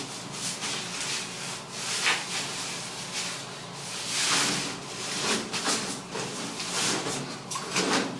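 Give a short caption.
Rustling and swishing of jeans and leggings being hurriedly pulled on and off, with several short louder swishes and knocks of movement, in a small tiled bathroom.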